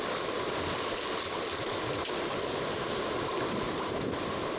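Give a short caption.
Water rushing and splashing along a sailing yacht's hull as it moves through choppy water, with wind buffeting the microphone. It is a steady wash with occasional sharper splashes.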